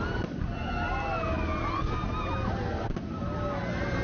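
Crowd of people chattering and calling out, with three sharp fireworks bangs, about half a second, two seconds and three seconds in.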